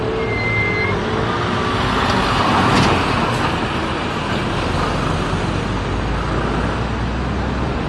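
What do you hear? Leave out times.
Van Hool New A308 city bus engine running in street traffic, its pitch rising and falling as it works.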